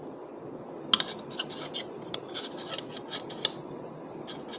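Metal chopsticks clicking together and scraping against a ceramic plate: a run of sharp light clicks starting about a second in, with a few more near the end.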